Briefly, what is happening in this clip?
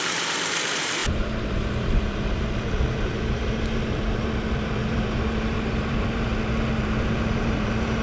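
Tractor engines running steadily under load while pulling ploughs through grass ground.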